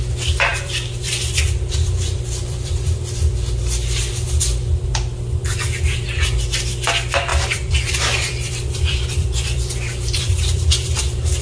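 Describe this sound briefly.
A brush scrubbing mineral spirits over a bare cast-iron engine block in short, irregular scratchy strokes, cleaning off machine-shop oil before paint. A steady low hum runs underneath.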